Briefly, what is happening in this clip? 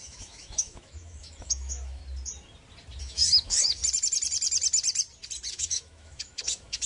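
Caged sogon sunbird singing in fast, high-pitched rapid-fire trills.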